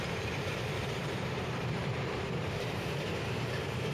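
Railway passenger coaches rolling past close by at speed: a steady rumble of wheels on rail with a few faint clicks from the rail joints.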